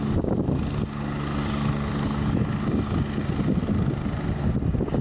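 Twin-turbine AgustaWestland AW109 helicopter running on the ground, a steady hum of several tones over a noisy rush.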